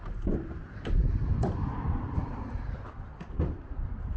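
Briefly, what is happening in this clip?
Footsteps on gravel.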